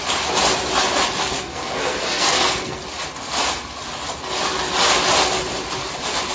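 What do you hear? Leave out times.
A person eating curried chicken with her fingers: chewing, lip smacks and finger-licking. Two sharp thumps come through.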